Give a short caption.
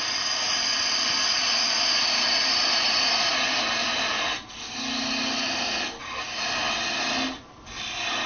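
Parting tool cutting into spinning wood on a lathe to part off a turned finial, a hissing scrape.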